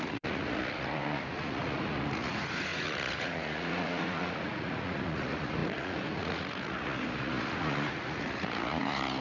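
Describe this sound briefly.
Motocross bike engines, a Kawasaki among them, revving hard and backing off again and again, the pitch rising and falling as the bikes take the jumps and turns of the dirt track.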